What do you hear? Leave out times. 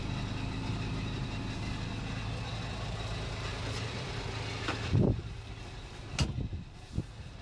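Honda Acty kei truck's small three-cylinder engine idling steadily, with several sharp knocks over it.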